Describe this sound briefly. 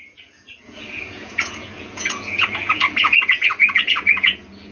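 Yellow-vented bulbul (trucukan) singing.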